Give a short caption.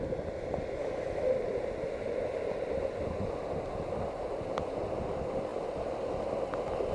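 Steady rush of water from a waterfall.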